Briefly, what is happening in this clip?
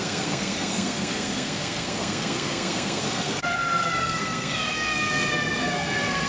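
G scale model trains running on the layout: a steady running noise.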